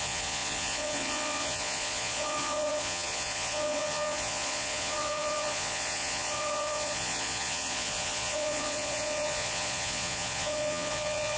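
CNC router spindle carving a relief pattern into a wooden panel: a steady high whine over a loud cutting hiss, with short pitched hums recurring every second or so as the machine works along the cut.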